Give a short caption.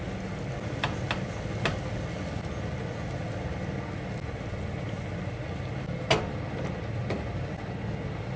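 Food sizzling in a frying pan.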